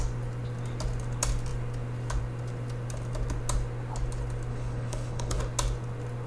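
Typing on a laptop keyboard while searching online: irregular, scattered keystroke clicks over a steady low hum.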